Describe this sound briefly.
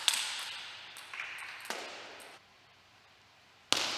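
Table tennis rallies: the ball clicking sharply off the rackets and the table in quick back-and-forth exchanges. The clicks come in four separate runs, with short silent breaks between them.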